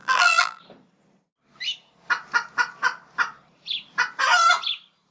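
Domestic poultry calling: a longer call, then a run of short clucks about four a second, then another longer call.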